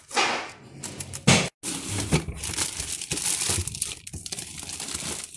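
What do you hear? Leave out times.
Guinea pig biting and chewing iceberg lettuce close up: crisp crunching and tearing of the leaves.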